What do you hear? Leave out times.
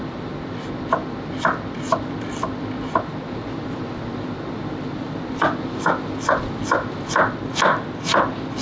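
Kitchen knife chopping garlic and ginger on a wooden cutting board.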